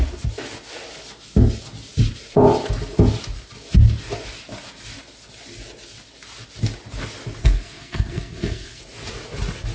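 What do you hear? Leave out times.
Scouring sponge rubbing and scrubbing a stainless-steel sink and its faucet, with scattered light knocks and taps.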